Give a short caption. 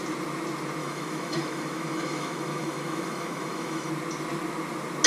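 Cooking at a frying pan on an electric stove.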